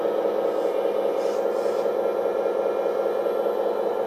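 Hydraulic pump of a 1/14 RC wheeled hydraulic excavator running with a steady hum while the boom and arm are worked, with faint brief hisses now and then.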